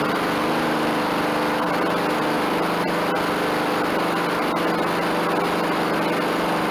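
Honda GCV160 single-cylinder engine on a Honda HRS216 push mower running steadily at an even speed, its governor freshly reset to cure overrevving.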